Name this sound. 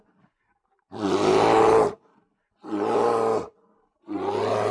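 big cat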